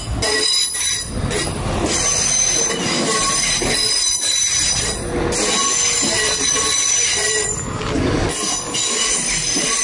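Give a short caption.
Southern Class 171 Turbostar diesel multiple unit running past along the platform, its wheels squealing in several high steady tones over the rumble of the carriages.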